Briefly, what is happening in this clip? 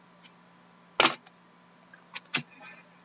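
Trading cards and card holders handled on a wooden table.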